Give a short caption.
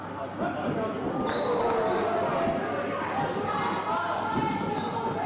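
Dodgeballs bouncing and thudding on a wooden sports-hall floor amid constant indistinct shouts and calls from players, echoing in the large hall. A few short high squeaks, typical of sneakers on the court, come through.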